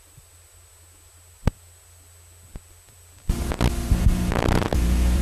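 Playback noise of a VHS tape starting up: a faint low hum with two soft clicks, then about three and a half seconds in, tape hiss and hum come in abruptly with several sharp pops and crackles, settling into a steady hum and hiss.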